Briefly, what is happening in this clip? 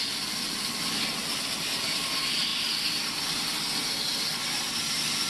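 Mini sawmill's blade running and ripping lengthwise through a wooden plank, a continuous machine noise with a steady high whine over it.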